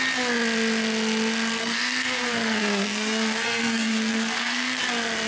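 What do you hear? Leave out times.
Electric concrete poker vibrator running while it compacts freshly poured concrete in ring beam formwork, its motor hum wavering up and down in pitch as the poker is worked.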